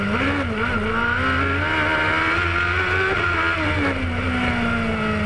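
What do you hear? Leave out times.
Race car engine heard from inside the cockpit, driven hard up a winding road, its pitch rising and falling repeatedly as it accelerates and slows.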